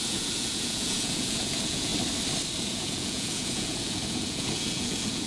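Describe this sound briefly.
Steady hiss of a Schwank overhead infrared gas grill burning at its top 1500-degree setting, with steaks searing under the burner.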